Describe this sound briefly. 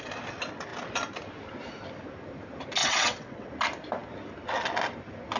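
Light clicks and knocks of tableware, plates and a plastic water jug, being handled and set down on a wooden board.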